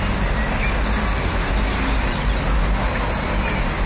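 Wind buffeting the microphone as a steady low rumble, with a few faint bird chirps over it.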